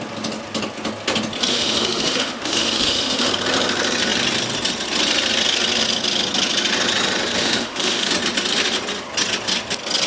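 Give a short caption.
Turning tool cutting a spinning boxwood blank on a belt-driven wood lathe: a continuous rasping cut as shavings peel off.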